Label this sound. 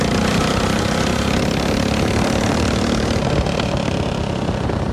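go-kart engine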